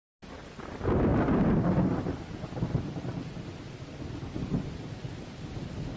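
Thunderstorm: a loud roll of thunder about half a second in, settling into a steady hiss of rain. The sound starts and stops abruptly, as an inserted clip.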